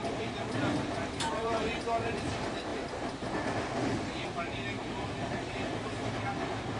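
Double-decker AC express passenger coach running at speed, heard from inside the cabin: a steady rumble of wheels on rail with a few faint clicks over the track. Passengers' voices murmur in the background.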